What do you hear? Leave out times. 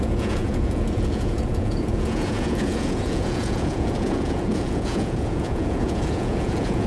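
Diesel locomotive running along the track, heard from its cab.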